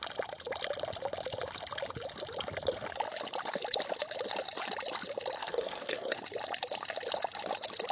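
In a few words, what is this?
water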